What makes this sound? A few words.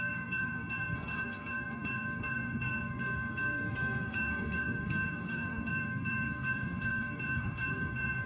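crossing bell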